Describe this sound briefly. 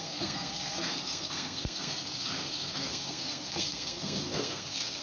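Chicken karahi sizzling in a large steel karahi over a high gas flame, a steady hiss, with a long metal ladle scraping and clinking against the pan as it is stirred.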